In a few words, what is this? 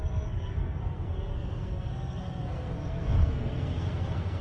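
drone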